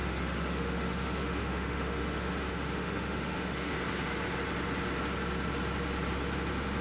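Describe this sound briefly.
A vehicle's engine running steadily with a low drone, heard from inside the cabin while driving, with tyre noise from the wet road underneath.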